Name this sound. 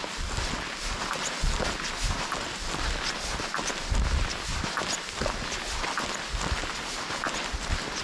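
footsteps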